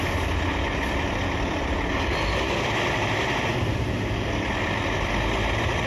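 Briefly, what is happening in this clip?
Fire engine's diesel engine idling.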